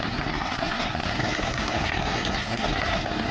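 Liquid in a large pot of beef clear broth being heated: a steady, splashy hiss of bubbling, peppered with many small pops.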